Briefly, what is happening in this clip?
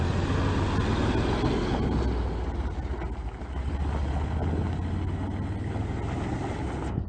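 International 446 V8 engine of a 1981 International F1924 grain truck running.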